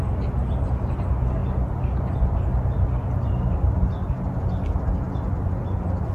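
Outdoor lakeside ambience: a steady low rumble with a few faint, short bird chirps scattered through it.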